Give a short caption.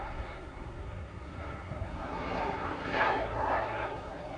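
Kawasaki OH-1 helicopter with twin turboshaft engines flying past: a whine of several stacked tones that shift in pitch over the rotor noise.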